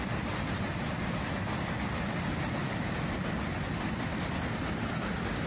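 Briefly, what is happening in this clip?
A flash-flood torrent of muddy water and debris rushing down a mountain creek after a storm: a loud, steady, deep rumble that holds unchanged throughout.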